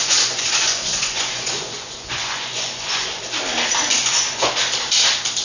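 Paper or plastic packaging being handled, crinkling in short, irregular crackles, with the sharpest crackle about four and a half seconds in.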